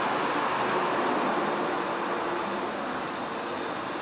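Steady rushing noise of a ship's ventilation and machinery in a below-deck crew passageway, easing a little after about three seconds.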